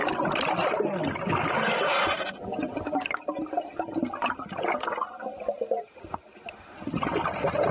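Scuba diver breathing underwater through a regulator: exhaled air bubbles gurgling and rushing past the mask, in two long bursts with a quieter stretch between them.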